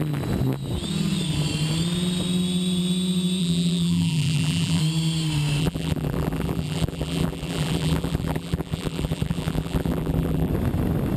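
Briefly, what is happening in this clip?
Hexacopter's electric motors and propellers buzzing, heard from the camera on board.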